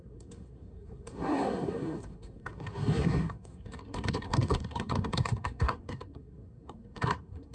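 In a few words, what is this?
keyboard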